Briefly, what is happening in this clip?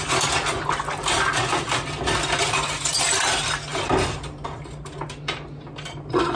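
Dishes being washed by hand in a sink: tap water running and splashing, with ceramic plates and utensils clinking against each other and the sink. The clinks come in clusters, several times over.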